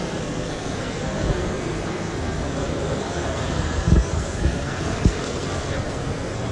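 Indoor swimming-pool hall ambience: a steady, reverberant wash of water noise and faint distant voices. Three short low thumps come about four to five and a half seconds in.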